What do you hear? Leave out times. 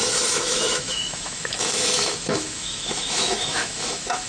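A homemade sheet-metal inverter housing being handled and turned around on a concrete floor: faint rubbing and scraping with a few sharp knocks.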